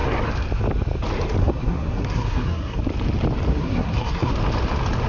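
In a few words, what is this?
wind noise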